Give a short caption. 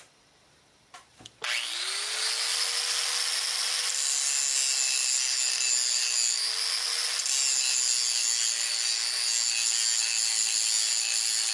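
A few handling knocks.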